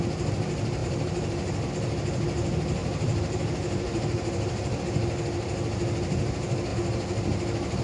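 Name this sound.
diesel locomotive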